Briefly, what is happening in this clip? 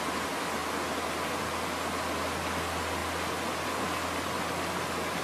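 Fast, muddy river rushing steadily over rocks, a constant roar of moving water.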